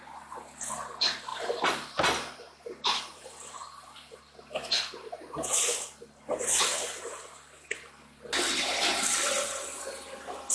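Water gushing and splashing in uneven surges from a PVC discharge pipe into a steel settling tank as a newly drilled well is developed. About eight and a half seconds in, it settles into a steady rushing flow. A low steady hum runs underneath.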